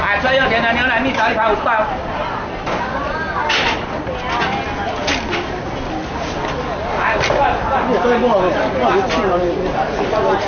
Taipei, Taiwan - Traditional markets
Walking in the Traditional markets, Rode NT4, Sony Hi-MD MZ-RH1
台北市 (Taipei City), 中華民國, 6 February 2012, 12:01